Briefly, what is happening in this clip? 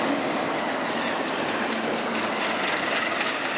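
Class 08 diesel shunter and its rake of empty open wagons passing.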